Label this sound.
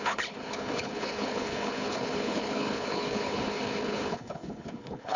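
impact wrench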